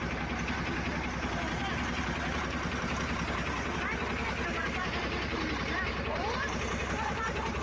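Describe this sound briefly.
A Tata bus's diesel engine idling steadily with an even low pulse.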